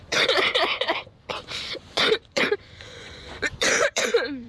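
A person coughing in a series of short, harsh bursts.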